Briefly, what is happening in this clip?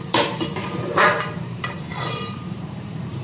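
A utensil clinking and knocking against dishes about a dozen times at irregular intervals, some strikes ringing briefly, as pieces of cooked chicken are set onto a glass plate. A low steady hum runs underneath.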